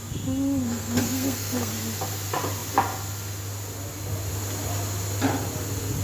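Compressed air hissing in spurts from a tyre-inflation hose at the wheel's valve, over a steady low workshop hum.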